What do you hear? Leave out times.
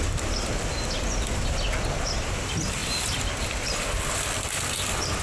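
Scuffling and handling noise from a goat held down on the ground for slaughter.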